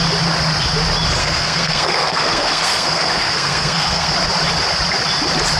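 Shallow creek water running over a gravel bed, a steady rushing, with a constant high-pitched drone above it.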